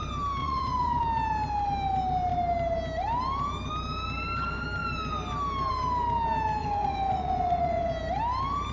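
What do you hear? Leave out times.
Fire truck siren sounding a wail: a tone that climbs quickly.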